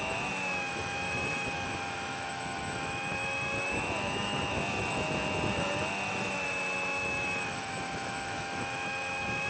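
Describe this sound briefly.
Bixler 3 RC plane's brushless electric motor and pusher propeller whining steadily in flight, with air rushing past the onboard microphone.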